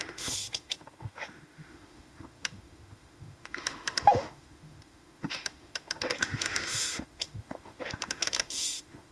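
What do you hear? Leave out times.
Clicking and tapping on a laptop's touchpad and keys.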